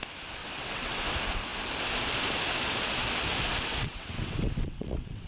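Wind and handling noise on a phone microphone: a rushing hiss that builds and then cuts off suddenly about four seconds in, followed by a few low bumps.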